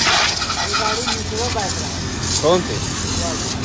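Water jetting from a garden hose spray nozzle onto a motorcycle, a steady hiss, with voices talking now and then over it and a low steady hum underneath.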